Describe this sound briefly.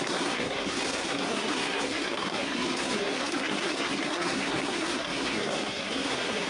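DN iceboat running fast over the ice at about 35–47 km/h: a steady rushing noise of the runners on the ice and the wind.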